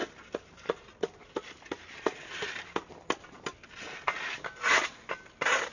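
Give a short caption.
Several metal shovels chipping and scraping ice and slush off pavement.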